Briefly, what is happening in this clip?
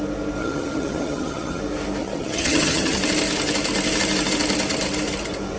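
Industrial straight-stitch sewing machine, its motor humming steadily, with three short runs of stitching.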